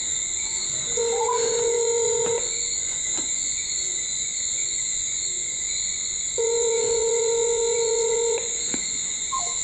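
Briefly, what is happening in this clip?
Phone ringback tone from an outgoing call.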